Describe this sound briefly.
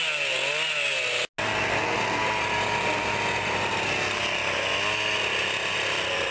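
Two-stroke carving chainsaw running while cutting into a wood sculpture.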